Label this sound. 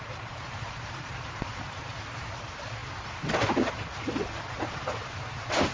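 water splashing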